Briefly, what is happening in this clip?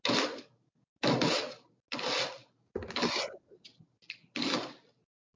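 Knife cutting through red onion onto a cutting board in a half-inch dice.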